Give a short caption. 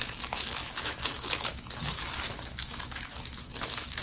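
Clear plastic packaging crinkling and rustling as it is cut open with small scissors and handled.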